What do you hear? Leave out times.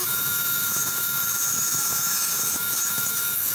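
Cordless angle grinder running with a steady whine while its disc cuts into a threaded steel rod.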